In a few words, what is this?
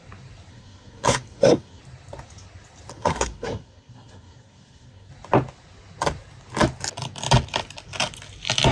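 cat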